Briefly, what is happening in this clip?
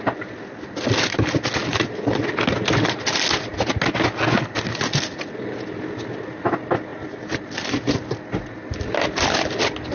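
Plastic wrapping and clear cellophane bags crinkling and rustling as packaged cosmetics are handled in and out of a cardboard box, with scattered light taps and knocks of items being set down.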